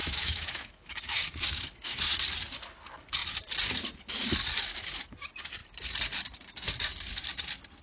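Scraping and rustling of roofing underlayment as it is pressed, smoothed and tucked into place by hand, coming in several bursts.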